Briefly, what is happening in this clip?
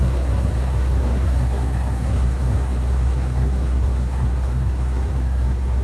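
Engine of a motor water pump running steadily with a low, even drone, while water gushes and splashes out of a tube-well head being flushed clean.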